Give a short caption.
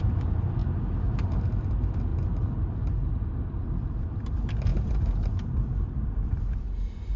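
Subaru Legacy Outback with a flat-six engine running, a steady low rumble of engine and road noise with a few light ticks.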